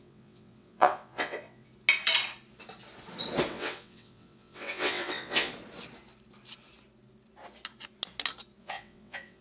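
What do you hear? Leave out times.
Kitchen handling sounds as spices are measured into the idle food processor: sharp clinks, taps and short scrapes of a metal-lidded spice jar and utensils against the plastic bowl. They come in irregular clusters with pauses in between.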